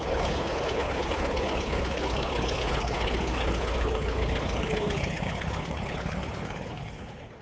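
Engine of an old-style wooden-bodied bus running as it pulls away, fading out over the last few seconds as it drives off.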